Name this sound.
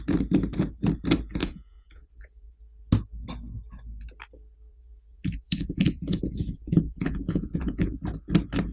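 screwdriver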